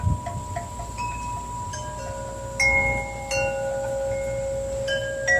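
Wind chime ringing: several notes struck one after another, each hanging on for a second or more, loudest about three seconds in and again near the end. A faint crunch of a Siberian husky chewing raw chicken bone comes just after the start.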